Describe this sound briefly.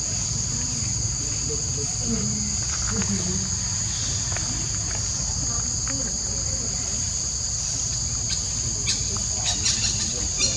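Insects droning steadily at a high pitch, with a low rumble underneath.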